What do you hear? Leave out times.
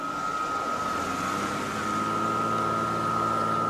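Piper PA-46 single-engine propeller plane approaching low.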